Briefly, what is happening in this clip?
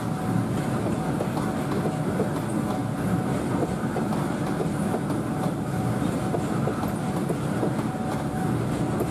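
Container freight train's loaded wagons rolling past at a steady speed: a continuous heavy rumble of steel wheels on rail, with rapid clicking of wheels over rail joints and a faint thin whine under it.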